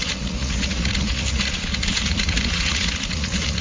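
Wind buffeting a bicycle's front-mounted action camera at about 20 mph, with the bike's tyres crunching and rattling over a packed gravel road in a steady, irregular crackle.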